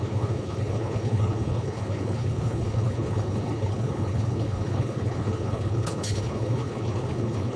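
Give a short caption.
Metal spoon stirring a pot of simmering stew in a stone-coated pot, over a steady hiss.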